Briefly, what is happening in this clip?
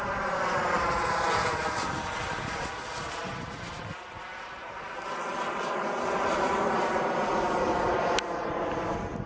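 Kerosene-fuelled model jet turbine of a radio-controlled BAe Hawk in flight.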